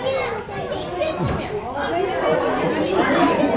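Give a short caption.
A roomful of young children chattering and calling out over one another.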